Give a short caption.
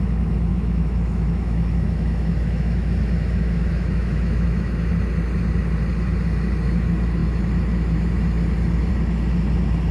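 Hyundai excavator's diesel engine running steadily with no change in speed, a low, even drone.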